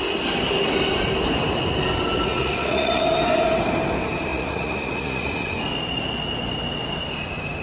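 R160 New York City subway train running past along the platform as it pulls into the station: a steady rumble of the cars under high squealing wheel tones that shift in pitch a few times, growing slightly quieter toward the end.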